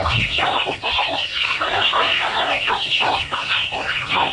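Several chickens clucking and calling together, a dense run of short, high, overlapping calls.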